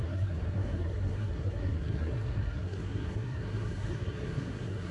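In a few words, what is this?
tram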